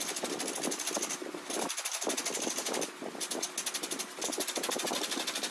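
Flat bench chisel cutting spinning wood on a treadle-driven spring pole lathe, smoothing away the ridges left by a roughing gouge: faint, rapid ticking in strokes about a second long, with short pauses between them as the treadle goes down and back up.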